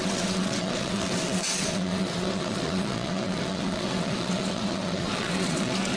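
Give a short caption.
Pizza-kitchen machinery running with a steady low hum.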